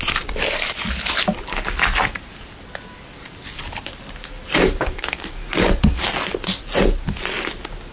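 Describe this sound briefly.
Hands kneading, pressing and stretching a sticky slime mixed with eyeshadow and glitter, giving a fast, irregular run of wet clicks and pops with sticky tearing as it pulls apart.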